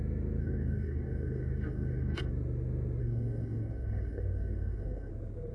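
Polaris Sportsman XP 850 ATV's 850 cc parallel-twin engine running under way on a dirt trail, its pitch dropping about three and a half seconds in as the revs fall. A single sharp knock sounds about two seconds in.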